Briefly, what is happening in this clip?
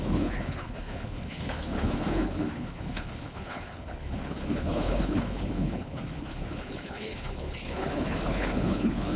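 Tractor diesel engines running steadily, with people talking over them.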